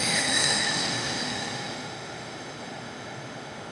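A slow, audible breath out through pursed lips in a deep-breathing exercise, swelling over about half a second and fading away within about two seconds.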